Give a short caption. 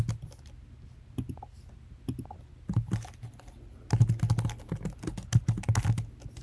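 Typing on a computer keyboard in short bursts of quick keystrokes.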